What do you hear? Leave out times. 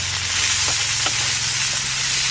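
Chicken strips with garlic and ginger sizzling in hot oil in a nonstick frying pan, stirred with a wooden spatula, which gives a few light taps and scrapes.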